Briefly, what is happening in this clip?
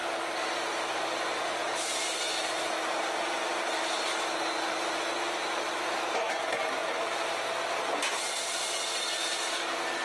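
Sawmill machinery running steadily, with scattered short knocks of sawn timbers being handled and set down.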